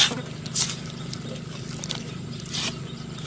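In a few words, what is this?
knife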